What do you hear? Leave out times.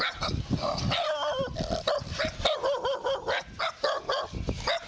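Stray dogs barking as they play-fight.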